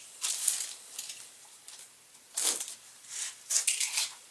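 Handling noise: a few short bursts of rustling and light clatter as the reloading press's small parts and their plastic packaging are handled.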